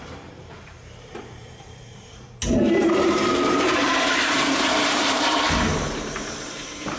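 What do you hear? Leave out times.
Two toilet flushes in a tiled public restroom.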